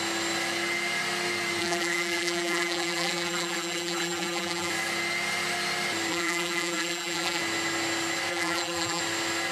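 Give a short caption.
Vacuum cleaner motor running steadily, with a strong hum whose pitch wavers slightly as the load changes, used to dry-clean fabric.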